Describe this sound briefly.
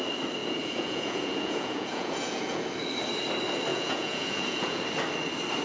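R160A-2 subway train pulling out of the station and running off into the tunnel, its wheels and motors a steady rumble.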